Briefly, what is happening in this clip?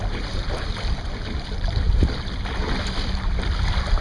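Lake water rushing and splashing along the hull of a Sunfish sailboat under sail, with wind gusting on the microphone in an uneven low rumble.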